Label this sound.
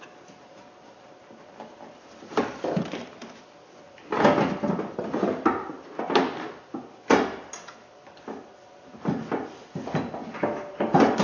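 fan shroud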